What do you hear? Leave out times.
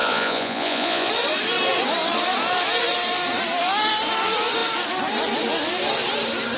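Several 1/8-scale nitro buggies' small two-stroke glow-fuel engines racing together, their high-pitched whines rising and falling as each car revs and backs off through the jumps and corners.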